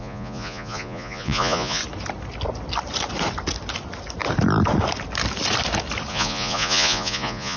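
Wild boars feeding at close range: scattered crunching and chewing of food, with one short loud grunt about halfway through.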